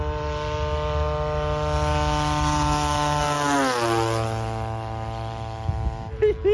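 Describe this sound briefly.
Propeller-driven radio-controlled model airplane of about 50 pounds making three fast low passes. Each pass swells in loudness, and the engine-and-propeller drone drops sharply in pitch as the plane goes by.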